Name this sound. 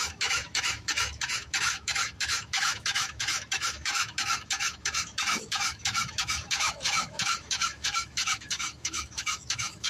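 file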